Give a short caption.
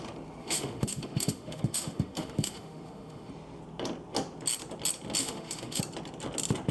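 Socket ratchet clicking in quick runs of strokes while a refrigerator door hinge bolt is loosened, with a few short pauses between runs.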